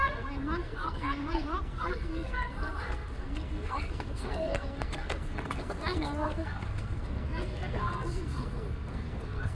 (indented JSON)
{
  "title": "essen, city park, playground",
  "date": "2011-06-09 22:51:00",
  "description": "At a children playground in the city park in the early evening in late spring time.\nProjekt - Klangpromenade Essen - topographic field recordings and social ambiences",
  "latitude": "51.45",
  "longitude": "7.01",
  "altitude": "100",
  "timezone": "Europe/Berlin"
}